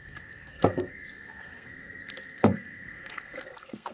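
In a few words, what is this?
frog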